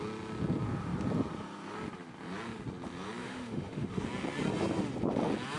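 Engine of a radio-controlled model airplane, its pitch rising and falling several times as it revs up and down.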